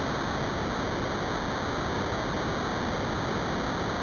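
A steady, even hiss of noise, like static or rushing water, with no rhythm or change.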